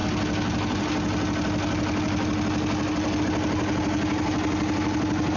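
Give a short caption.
A small wooden motorboat's engine running steadily under way.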